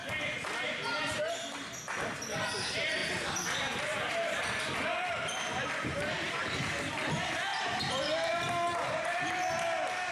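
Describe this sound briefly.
Live basketball play on a hardwood gym floor: the ball bouncing as it is dribbled, sneakers squeaking in short sliding chirps, and players' voices calling out, all in the echo of a large hall.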